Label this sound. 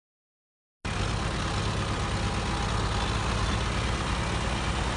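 tractor engine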